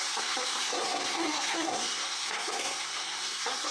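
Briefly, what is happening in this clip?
Fish pieces frying in hot oil in a kadai, sizzling steadily, while a metal spatula clicks and scrapes against the pan as the pieces are turned and lifted.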